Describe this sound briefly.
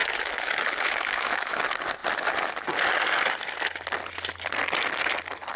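Plastic ration packaging crinkling and rustling as it is handled, with irregular crackles throughout.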